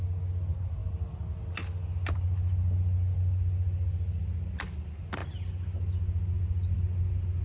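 Hanwei Practical Plus XL katana cutting through a rolled tatami mat: three sharp cracks about three seconds apart, the first two each followed about half a second later by a fainter crack.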